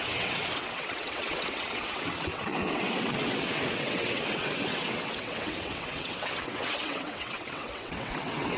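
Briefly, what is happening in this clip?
Small ocean waves washing in over rocks and draining back through a narrow rocky channel: a continuous rush of water that swells and eases with each surge.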